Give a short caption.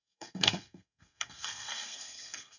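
Handling noise from a firework rocket and its plastic wrapping held close to the microphone.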